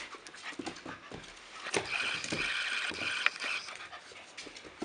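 A puppy panting, with its claws clicking and scrabbling on a slippery wooden floor.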